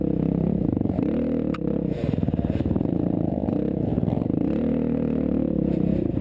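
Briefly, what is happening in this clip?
KTM 350 XC-F dirt bike's single-cylinder four-stroke engine, heard from on the bike, revving up and down continually as the rider accelerates, backs off and shifts.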